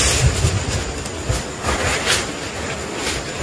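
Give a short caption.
Large fresh leaves rustling and twigs clicking as they are handled and hung over the pole frame of a small leaf shelter, in two longer spells of rustling with a few sharp clicks between.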